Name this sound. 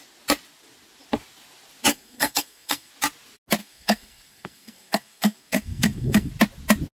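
hand tool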